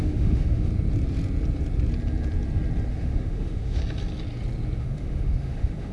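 Mountain bike tyres rolling slowly over a rough gravel road: a steady low rumble with wind noise on the camera microphone, easing a little toward the end as the bike slows.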